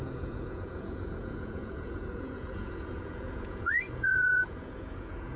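A steady low vehicle rumble, with one short whistle about three and a half seconds in: a quick upward slide, then a held note a little lower.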